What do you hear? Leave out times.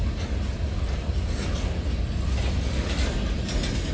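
Freight cars of a mixed manifest train (covered hoppers and tank cars) rolling past close by: a steady low rumble of steel wheels on rail, with repeated clicks as the wheel sets cross rail joints.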